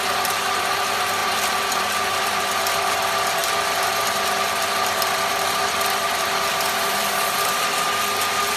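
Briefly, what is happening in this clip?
Old Hahn & Kolb lathe running steadily with a whine and hiss.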